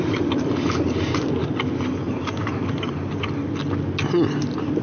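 A person chewing a mouthful of toasted deli sandwich, with many small wet mouth clicks. About four seconds in comes one brief, louder sound that falls in pitch.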